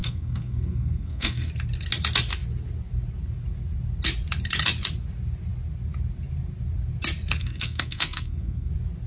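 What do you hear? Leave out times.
Removed trigger group of a Charles Daly 601 DPS semi-auto shotgun being worked by hand: sharp metal clicks and snaps as the hammer is cocked and released.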